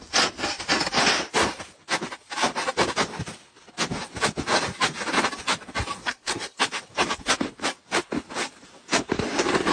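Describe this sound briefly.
Snow shovel blade cutting and scraping into packed snow, a rapid run of short crunching strokes with brief pauses between bouts.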